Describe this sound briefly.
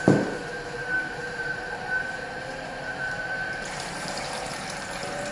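An HH-916F vertical slow juicer's motor and auger running steadily with a whine while grinding almonds.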